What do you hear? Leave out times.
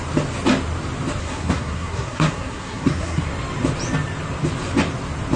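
Kitchen knife dicing raw chicken breast on a plastic cutting board.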